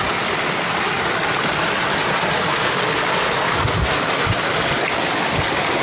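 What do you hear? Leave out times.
Small waterfall pouring from an arched stone culvert outlet into a pool.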